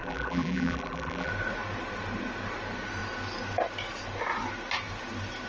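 Cubed raw chicken dropped into a frying pan of onions and garlic, sizzling in oil and stirred with a spatula, which knocks sharply against the pan twice in the second half. A steady hum from the kitchen exhaust fan lies underneath.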